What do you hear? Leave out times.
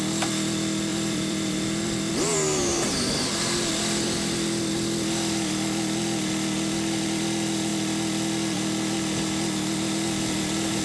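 Motorcycle engine running at steady revs.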